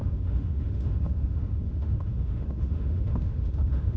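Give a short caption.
Wind rumbling on the microphone of a camera carried along a paved road, a steady low buffeting with scattered light clicks and rattles.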